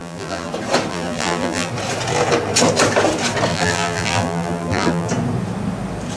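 A cardboard parts box being opened and handled by hand and its contents pulled out, giving a series of sharp clicks and taps with light rustling of packaging, busiest in the middle.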